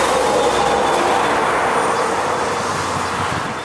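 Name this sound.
vehicle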